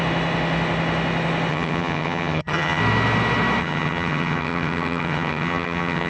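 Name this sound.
fire engine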